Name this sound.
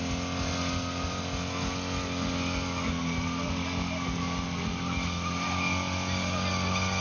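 motorcycle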